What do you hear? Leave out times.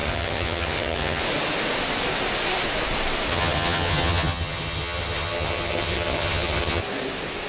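Indistinct murmur of voices from a small crowd of mourners over a steady rushing noise.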